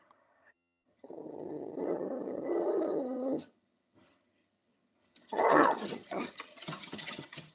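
Dog growling for a couple of seconds while it watches a cat through a window. About five and a half seconds in it breaks into a sudden loud outburst with sharp knocks and clatter, which tails off over the next three seconds.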